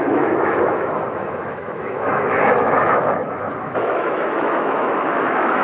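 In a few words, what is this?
jet roar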